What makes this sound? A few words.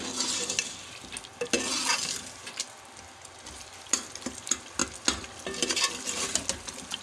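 stirring pot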